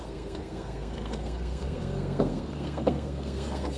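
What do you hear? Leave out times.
Off-road 4x4's engine running steadily at low revs, heard from inside the cab while crawling over rough trail ground.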